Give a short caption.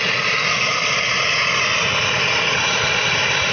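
Handheld gas brazing torch burning with a steady rushing flame while a copper refrigerant pipe joint is brazed.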